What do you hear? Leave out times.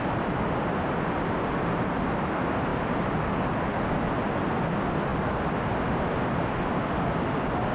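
Heavy rain falling steadily, a dense even hiss.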